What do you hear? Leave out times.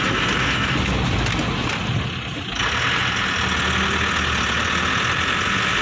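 Inside the cab of an Eicher truck under way: the diesel engine runs with road noise. The engine note drops away briefly a few times, as at gear changes.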